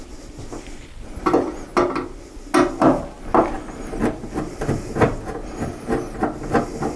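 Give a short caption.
A hand screwdriver backs screws out of the sheet-metal combustion chamber cover of a wall-hung gas boiler, making scratchy grinding with many small ticks, while the cover is handled.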